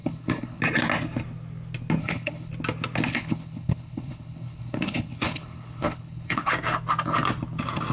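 Small batteries being pressed into a camping lantern's plastic battery holder, then its plastic base cap being fitted back on: a string of irregular clicks and scrapes, loudest about a second in, over a low steady hum.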